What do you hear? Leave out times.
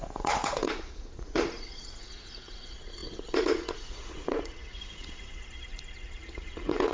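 Dry edible chalk of the Khrustal kind bitten off and crunched between the teeth close to a clip-on microphone.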